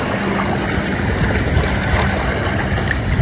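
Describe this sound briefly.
Wind buffeting the microphone over gentle lapping of shallow seawater, with a few small splashes and ticks and a faint steady hum through the first two-thirds.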